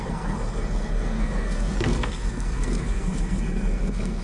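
Steady low rumble of a small boat's engine running, with a few faint clicks from the line and hook being handled.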